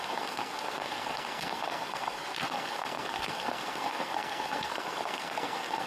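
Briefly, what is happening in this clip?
Heavy rain falling steadily.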